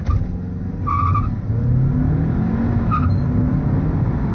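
2017 Audi A3's 2.0-litre turbocharged four-cylinder pulling hard from a standstill, heard from inside the cabin. The engine note rises, dips at an upshift about two and a half seconds in, then climbs again. Two brief high chirps come about a second in and about three seconds in.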